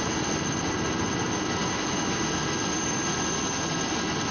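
Helicopter's turbine engine running steadily on the ground: a steady high whine over an even rushing noise.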